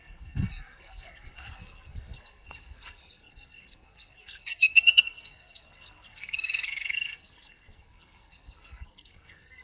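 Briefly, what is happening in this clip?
Birds chirping and whistling.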